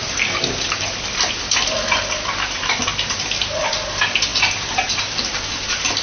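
American Pit Bull Terrier puppy chewing its food, a faint run of small, irregular crunching clicks.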